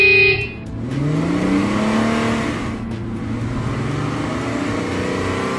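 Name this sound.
car horn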